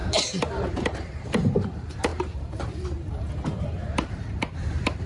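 Fish-cutting knife chopping through a trevally onto a cutting block: about eight sharp strikes roughly half a second apart, pausing for a couple of seconds in the middle before resuming.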